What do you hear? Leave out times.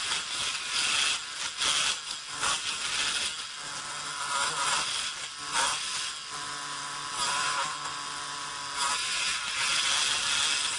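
Craftsman scroll saw running, its fine blade stroking rapidly up and down as it cuts through a wooden sign blank: a steady buzz that rises and dips as the workpiece is fed and turned.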